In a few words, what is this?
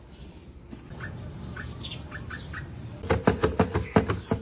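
cloth wiping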